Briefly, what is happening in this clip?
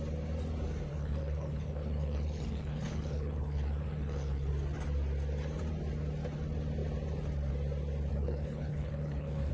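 Off-road 4x4's engine running steadily at low revs in a low gear as it crawls up a rocky track, a constant deep drone heard from inside the cab.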